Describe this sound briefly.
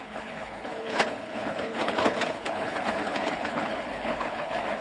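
Yanmar YB451 mini excavator's diesel engine running steadily as it digs and swings, with sharp metallic clanks from the machine.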